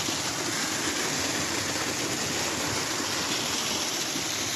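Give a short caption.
Small waterfall pouring down a rock face and splashing onto the rocks below: a steady rush of falling water.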